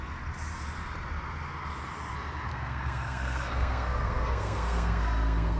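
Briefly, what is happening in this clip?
Aerosol spray paint can hissing in repeated bursts, short and long, as paint is sprayed onto a wall, over a low traffic rumble.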